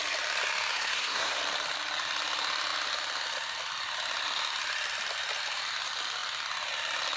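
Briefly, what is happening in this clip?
Stihl HSA 25 cordless battery shrub shears running steadily, the reciprocating blade buzzing as it trims through a leafy shrub.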